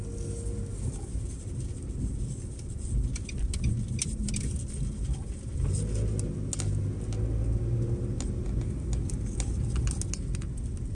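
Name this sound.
car interior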